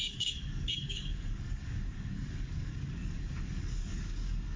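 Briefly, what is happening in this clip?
Road traffic heard from inside a moving vehicle: a steady engine and road rumble.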